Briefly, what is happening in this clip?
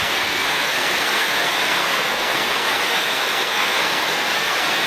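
Torrential rain pounding on the roof of an enclosed station footbridge, heard from inside as a loud, steady roar.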